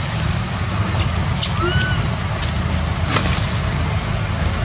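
Steady low rumble of a motor vehicle engine running nearby, with a couple of short high chirps about one and a half seconds in and a sharp click a little later.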